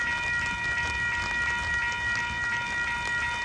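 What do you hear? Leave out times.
Railroad crossing warning bell ringing steadily, with a low rumble underneath.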